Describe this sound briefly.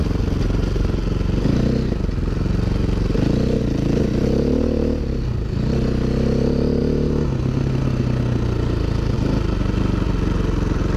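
2016 KTM 500 EXC Six Days single-cylinder four-stroke dirt bike engine under way, its revs rising and falling again and again as the throttle is opened and closed.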